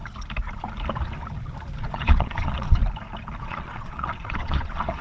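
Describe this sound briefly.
Kayak paddling: paddle strokes splashing and dripping water, with a steady wash of moving water and frequent sharp knocks.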